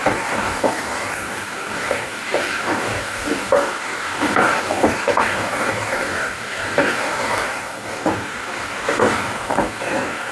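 Beef chunks frying in spiced oil in a coated pot, with a steady sizzle and irregular scrapes and knocks of a wooden spatula as the meat is turned over; the loudest knock comes a little under four and a half seconds in. This is the bhuna stage, with the raw meat being seared in the masala.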